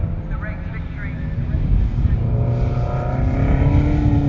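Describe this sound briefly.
Racing saloon car engines passing on the circuit.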